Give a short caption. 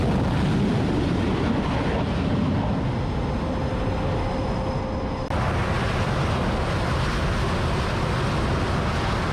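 F/A-18-family jets' turbofan engines running on the flight deck, a steady heavy jet roar across several shots.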